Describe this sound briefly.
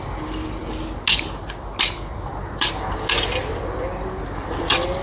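A long-handled hoe chopping and scraping dry, stony ground: about ten sharp, irregular strikes of the blade.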